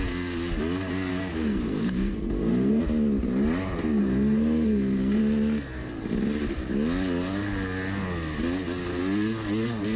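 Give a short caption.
Yamaha YZ250 two-stroke dirt bike engine, heard from on the bike, revving up and falling back over and over as the rider works the throttle and gears.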